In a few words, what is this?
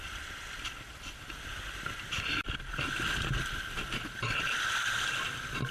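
wind and water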